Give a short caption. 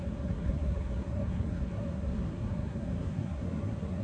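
Cabin noise of an Embraer E190 taxiing: its CF34 turbofan engines at taxi power make a steady low rumble, with a steady mid-pitched hum over it.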